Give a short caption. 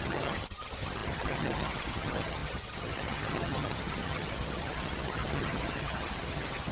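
Angle grinder with a thin abrasive disc cutting into an old steel circular saw blade, a loud, dense, harsh grinding hiss.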